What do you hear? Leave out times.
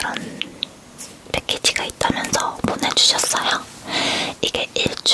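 A woman whispering in Korean close to the microphones, her soft talk broken by many small crisp clicks and short pauses.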